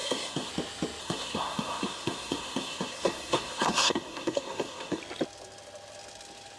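Rapid, even knocking, about four knocks a second, with one sharp chop of a knife cutting through a lemon onto a wooden board about three and a half seconds in, the loudest sound. The knocking stops near five and a half seconds in.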